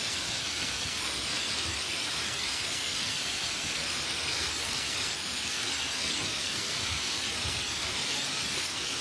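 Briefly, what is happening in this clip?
Light rain falling, a steady even hiss with no separate drops or thunder standing out.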